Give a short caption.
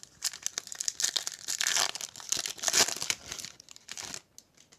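Foil wrapper of a Topps Chrome Update hanger pack being torn open and crinkled by hand.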